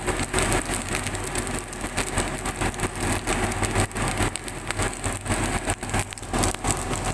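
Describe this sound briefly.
Crackling hiss of fried rice sizzling in a pan on the stove, with many small clicks over a low hum.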